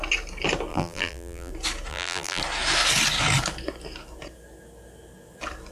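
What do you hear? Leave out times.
Close-miked biting and chewing of a grilled chicken club sandwich (grilled chicken, bacon, cheese, lettuce and tomato on a bun). Soft clicks and chews run throughout.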